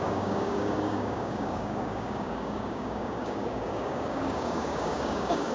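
Steady city road traffic: cars driving past on the street, with a low engine hum over tyre noise.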